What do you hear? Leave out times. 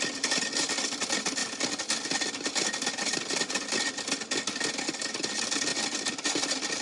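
Craza Tide toy washing machine starting its drum spin.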